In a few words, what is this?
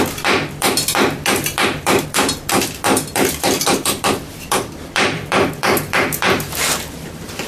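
hammer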